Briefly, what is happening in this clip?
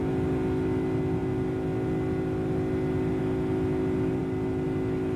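Boeing 747-400's General Electric CF6-80C2 turbofans at climb power after take-off, heard inside the cabin: a steady drone of several held tones over a dense rush of air noise, without change.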